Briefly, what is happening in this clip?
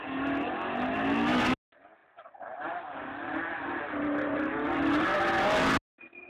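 Rally cars running flat out on a stage, engine notes growing louder as each car closes in. Three short passes are heard, each cut off abruptly.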